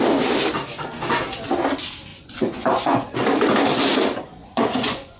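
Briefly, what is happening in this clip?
Metal bread tins clattering and scraping against each other as they are handled in a plastic basket.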